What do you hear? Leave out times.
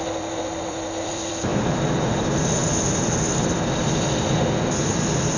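Wood lathe spinning an Iroko workpiece while abrasive paper is held against it, giving a steady rasping hiss.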